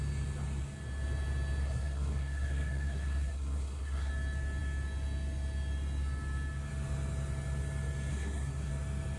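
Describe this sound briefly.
Helicopter cabin noise in flight, heard from inside the cabin: a steady, loud low drone of the rotor and engine, with thin steady whines above it.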